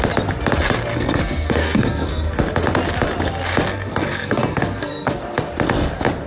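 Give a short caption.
Aerial fireworks going off overhead: a dense run of bangs and crackling.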